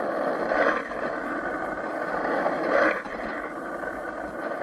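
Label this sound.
skateboard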